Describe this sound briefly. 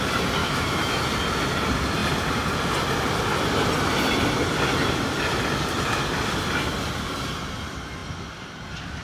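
Tank wagons of a freight train rolling past over a level crossing, the steady rumble and clatter of wheels on rail.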